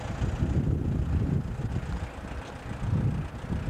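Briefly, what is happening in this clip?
Street traffic.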